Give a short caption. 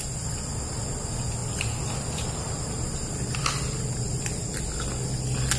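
Steady chorus of crickets, with a low steady hum underneath and a few light clicks.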